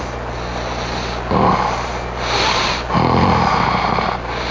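A man's noisy breaths through the nose and throat, three of them, the last the longest and loudest.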